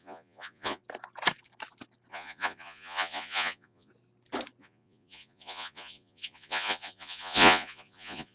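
Foil wrapper of a trading-card pack crinkling in the hands in irregular bursts, then torn open near the end with the loudest rip.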